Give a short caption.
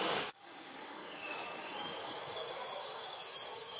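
Steady, high-pitched drone of insects in the trees.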